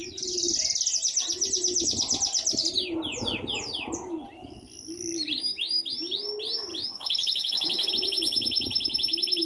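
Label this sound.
canary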